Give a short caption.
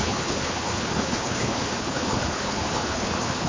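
Tractor engine running steadily at close range, a loud, constant drone with no change in speed.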